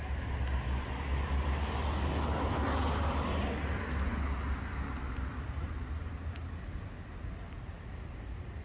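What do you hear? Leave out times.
Road traffic: several cars passing one after another, each swelling and fading, over a steady low rumble.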